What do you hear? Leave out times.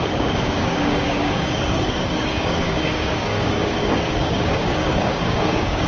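Ducati Monster 600 motorcycle cruising at a steady speed: its air-cooled V-twin engine running under wind and road noise, with no gear changes or revving.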